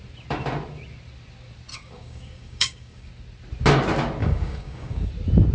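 Tasting glasses handled on a table: a soft knock, then a sharp glass clink about two and a half seconds in, followed by muffled bumping and rustling.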